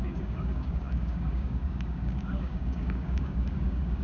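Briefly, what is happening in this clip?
MTR South Island Line train running through a tunnel, heard from inside the car: a steady low rumble of wheels on track.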